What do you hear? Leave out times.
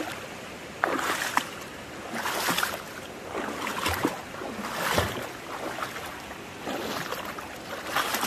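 Steady rush of a shallow river with a few soft splashes.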